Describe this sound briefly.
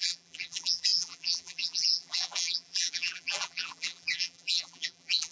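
Small caged parrots and their chicks chirping.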